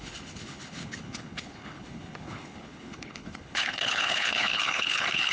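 Dried mint crumbled by hand onto raw ground beef, faint light crackling and rubbing. About four seconds in, a small hand-cranked metal spice grinder starts turning, a loud steady grinding whir.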